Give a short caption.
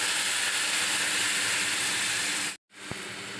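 Hot sugar water hitting semolina roasted in ghee in an aluminium pot, hissing loudly as it throws up steam.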